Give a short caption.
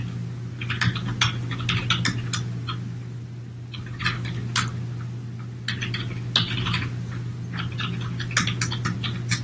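Computer keyboard typing in short bursts of rapid keystrokes with pauses between them, over a steady low hum.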